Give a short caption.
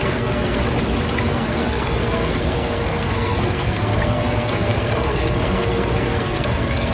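Steady rush of running water, pouring without a break.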